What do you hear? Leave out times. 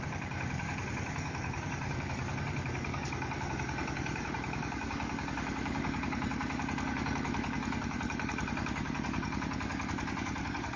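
Engine of an HF150W trailer-mounted water well drilling rig running steadily while the rig drills, with a dense, even engine pulse.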